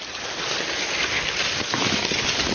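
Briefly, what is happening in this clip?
Durian leaves and branches rustling and brushing close against the microphone, a dense crackling rustle as the filmer pushes in among the foliage.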